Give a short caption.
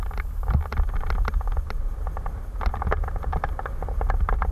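Mountain bike descending a bumpy dirt trail at speed, heard from an onboard camera: wind buffeting the microphone as a constant low rumble, with continual rattles and knocks from the bike over the bumps.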